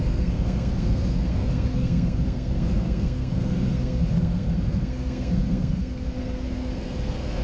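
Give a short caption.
Propeller engine of a small high-wing plane heard from inside the cabin.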